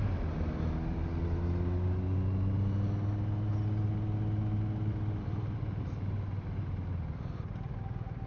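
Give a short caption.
BMW R1250 RT motorcycle's boxer-twin engine running steadily under wind noise.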